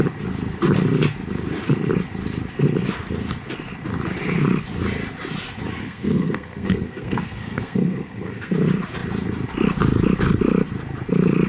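Domestic cat purring close up while being petted, in a run of low pulses about twice a second, loudest near the end.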